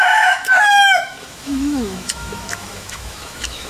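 A rooster crowing once: a loud call lasting just over a second, in two parts, the second dropping in pitch at the end.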